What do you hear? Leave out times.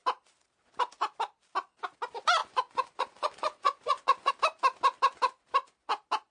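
Hen clucking.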